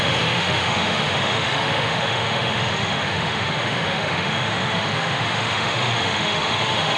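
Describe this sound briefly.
Steady drone of a parked turboprop airliner's engine, with a thin high whine held above it.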